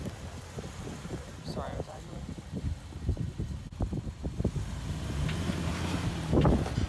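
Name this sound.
jeep engine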